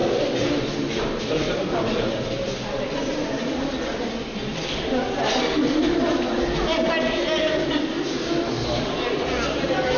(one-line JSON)
{"date": "2009-02-21 20:01:00", "description": "art opening, Kronika Gallery Bytom Poland", "latitude": "50.35", "longitude": "18.92", "altitude": "278", "timezone": "Europe/Berlin"}